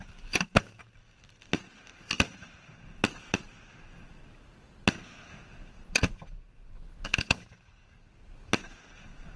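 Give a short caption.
Aerial fireworks shells firing from racks of mortar tubes at close range, hand-lit with a road flare.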